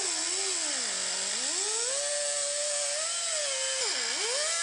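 Pneumatic die grinder with a small cut-off wheel cutting through a car's sheet-metal body panel. Its high whine drops in pitch as the wheel bogs into the metal, about a second in and again around four seconds, then climbs back, over a steady hiss.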